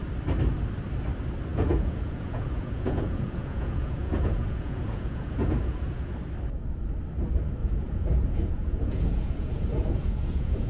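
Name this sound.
train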